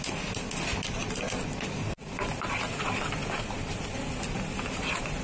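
Plastic spatula stirring egg batter in a glass bowl, with irregular light clicks and taps of the spatula against the glass. The sound drops out for an instant about one and a half seconds in.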